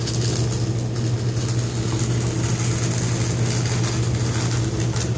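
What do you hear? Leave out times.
Fingers scratching and picking at a sticker on a laptop's plastic screen bezel to lift its corner: faint, quick scratching and clicking over a steady low hum.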